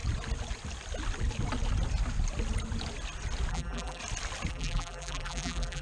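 Water rushing and gurgling along the stern of a sailboat under way, with an uneven, gusty wind rumble on the microphone.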